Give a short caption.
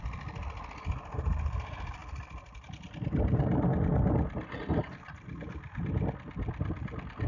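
Small engine of a Balinese outrigger fishing boat running steadily with a fast, even beat, over a wash of rushing noise.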